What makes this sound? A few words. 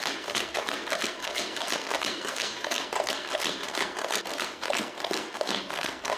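shaken bottle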